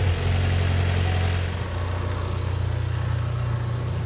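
Ford Focus RS's 2.3-litre turbocharged four-cylinder engine idling just after being started, a steady low hum that drops a little in level about two seconds in.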